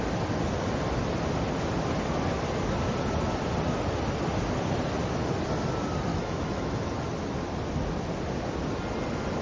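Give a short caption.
Steady rushing of a mountain torrent: an even, unbroken noise of fast-flowing water.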